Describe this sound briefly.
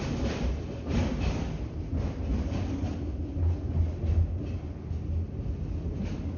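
Ride inside a moving tram: a steady low running hum.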